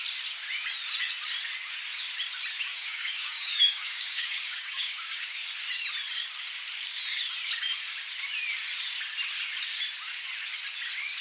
Sound effects > Animals
An recording of common starling. Edited in RX11.